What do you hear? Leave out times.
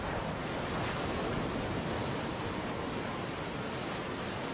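Small, gentle waves washing in over a sandy shore, heard as a steady rushing noise, with wind on the microphone.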